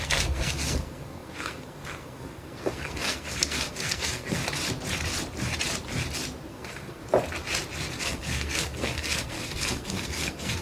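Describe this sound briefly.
Stone roller worked back and forth on a flat grinding stone, crushing dried red chillies moistened with a little water: a steady run of gritty scraping and crunching with a sharper knock now and then.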